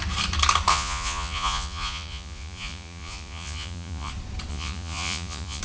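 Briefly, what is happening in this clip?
Baking paper crinkling and rustling in irregular bursts, with small crackles and ticks, as hands lift it to roll up a sheet of topped focaccia dough on a wooden board.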